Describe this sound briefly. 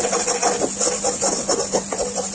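Wooden spatula scraping and tapping against a nonstick pan while khoya, milk cooked down to soft solids, is stirred and pushed together on a low flame.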